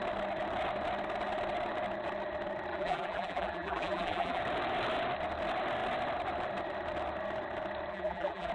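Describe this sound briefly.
Cagiva Elefant 600 motorcycle engine running steadily under way, a continuous loud drone with only small swells in level.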